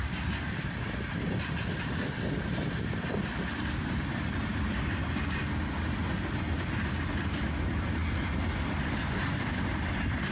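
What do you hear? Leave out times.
Norfolk Southern ballast train's hopper cars and gondolas rolling past close by: a steady rumble of steel wheels on rail.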